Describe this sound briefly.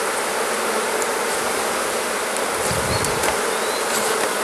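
A mass of honeybees buzzing around an opened hive: a steady, dense hum.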